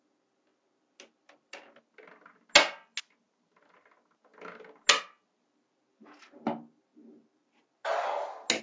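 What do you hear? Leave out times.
Small magnetic balls clicking and snapping together as they are handled and fitted into walls, in scattered sharp clicks.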